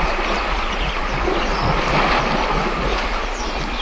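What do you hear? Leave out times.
Steady outdoor bush ambience: an even hiss at a constant level, with faint scattered bird chirps through it.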